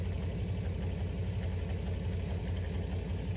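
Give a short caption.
1940 Harley-Davidson UL's flathead V-twin engine running.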